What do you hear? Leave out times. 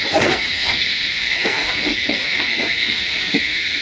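Steady hiss of rain on the tent. Scattered knocks and rustles as a foam sleeping mat is handled.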